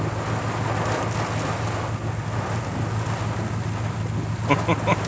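Heavy storm rain and wind on a pickup truck, heard from inside the cab over the steady low hum of the idling engine, with the windshield wipers sweeping. A short run of squeaks comes about four and a half seconds in.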